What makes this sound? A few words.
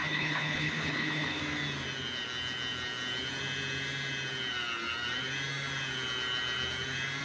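tire trimmer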